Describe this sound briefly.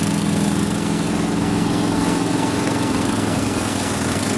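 ATV (quad bike) engine running steadily at idle.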